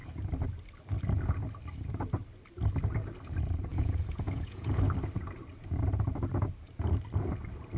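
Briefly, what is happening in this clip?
Water sloshing and slapping against a kayak hull as it is paddled, picked up through a camera mounted on the hull.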